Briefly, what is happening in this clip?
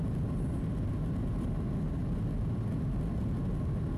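Steady loud roar of a Boeing 737's jet engines and rushing air, heard inside the cabin, deep and even throughout, with a faint steady tone above it.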